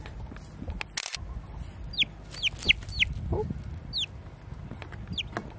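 Young chicken chick peeping: a series of short, high peeps that each fall sharply in pitch, about six in all, several in quick succession in the middle.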